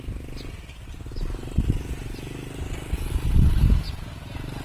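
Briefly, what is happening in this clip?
A chick peeping.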